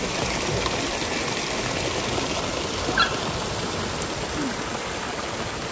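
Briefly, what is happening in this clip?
Muddy river water spilling over the edge of a low concrete weir and splashing onto rocks below, a steady rush of water.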